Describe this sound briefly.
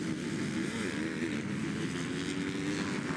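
Several motocross bikes' engines running on the track, their pitches wavering as riders work the throttle.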